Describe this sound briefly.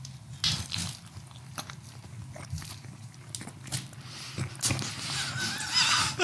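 A person biting into and chewing a custard slice close to a microphone: soft, wet mouth sounds and small clicks.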